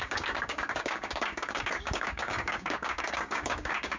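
A small group of spectators applauding, many hand claps overlapping steadily.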